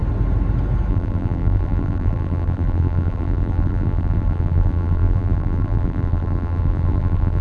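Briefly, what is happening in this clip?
Steady low rumble of a car's engine idling, heard inside the cabin.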